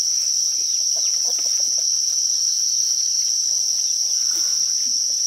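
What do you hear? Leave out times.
Insects droning steadily in a high-pitched chorus, with faint scattered knocks and rustles underneath.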